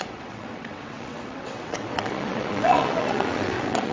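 A few sharp plastic clicks and taps as the grey plastic case of a Sanwa YX360TRF analog multitester is handled and its hinged cover folded, over steady room noise with faint voices.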